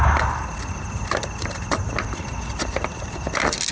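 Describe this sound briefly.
A long string of beads pulled hand over hand out of a narrow pipe: a dense, fast stream of small clicks and rattles as the beads run over the pipe's rim.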